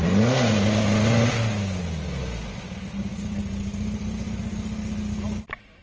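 Off-road rail buggy's engine revving up and down as it climbs a steep dirt hill, then running at a steady pitch. The sound cuts off abruptly near the end.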